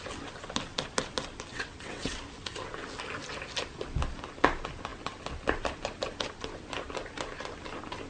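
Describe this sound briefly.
A white plastic spoon stirring white henna powder into a soap and hydrogen peroxide mix in a plastic bowl.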